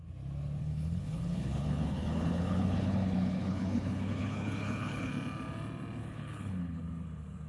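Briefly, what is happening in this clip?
Mitsubishi Pajero SUV's engine pulling hard as it drives up a loose sand slope.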